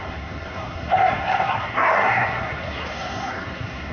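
A dog barking twice: a short, high yip about a second in, then a louder bark about two seconds in.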